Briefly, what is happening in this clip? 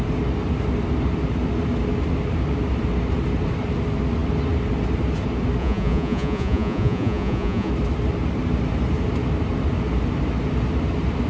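Steady cabin drone of an Airbus A320-232 in flight, heard from a window seat over the wing: the IAE V2500 turbofans and the rush of air over the fuselage make an even, deep noise, with a faint steady tone underneath.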